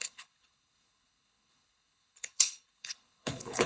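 A few short clicks and rustles from hands working yarn into a knot, with a denser burst of rustling near the end.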